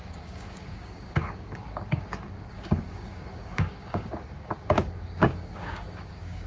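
Hollow plastic knocks and clicks as a humidifier's water tank is handled and seated onto its base, about eight separate knocks over a few seconds.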